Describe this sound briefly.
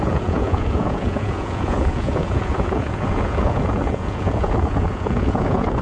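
Wind buffeting the microphone with steady road and traffic noise, from riding a small two-wheeler along a city street.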